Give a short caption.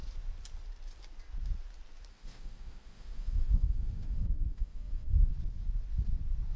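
Wind buffeting the microphone in gusts, a heavy low rumble that rises and falls, with a few faint clicks scattered through it.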